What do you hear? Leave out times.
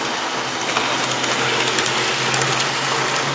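Model trains running on the layout.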